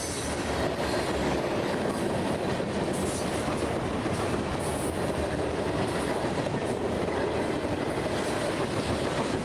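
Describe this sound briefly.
Freight cars of a CSX mixed manifest train rolling past at close range: a steady, loud rumble and clatter of steel wheels on the rails.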